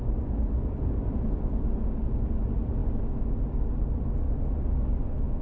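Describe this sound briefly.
A car driving steadily along an open road: continuous low rumble of tyres, wind and engine, with a faint steady hum.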